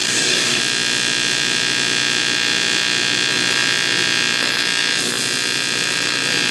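Steady electric buzz and hiss of an AC TIG welding arc on aluminium, holding an even level throughout.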